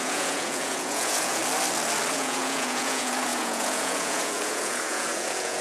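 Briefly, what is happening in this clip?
Several winged dirt-track sprint cars' V8 engines at race speed, the engine notes rising and falling as the cars go around the oval.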